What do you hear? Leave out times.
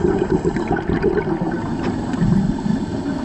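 Muffled underwater sound of scuba exhalation bubbles gurgling.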